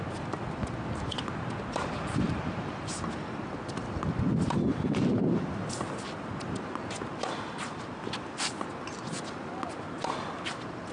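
Tennis ball being struck by racquets in a rally, a sharp pop every two to three seconds with fainter ball bounces between. A brief low muffled sound comes about four and a half seconds in.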